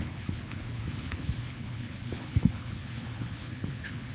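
Marker pen writing on a whiteboard: short scratchy strokes that come and go, over a low steady room hum, with one knock a little past halfway.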